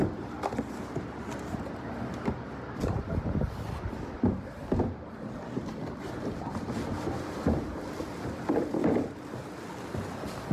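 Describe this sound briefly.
A cardboard box being handled and a plastic-wrapped mini stepper pulled out of it: irregular knocks and thumps of cardboard and hard plastic, with plastic wrap crinkling, over a steady low hum.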